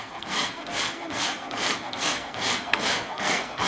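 A sheet of cardboard fanned rapidly at a wood fire, each stroke a whoosh of air, about two and a half strokes a second, driving air into the fire. A single brief click about three seconds in.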